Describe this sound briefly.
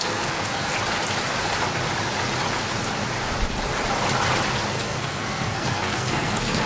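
Heavy rain pouring steadily.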